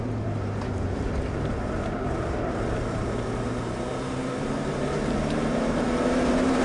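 Subaru Impreza's flat-four boxer engine heard from inside the cabin, holding steady revs at first, then accelerating hard from about four and a half seconds in, its pitch rising and growing louder near the end.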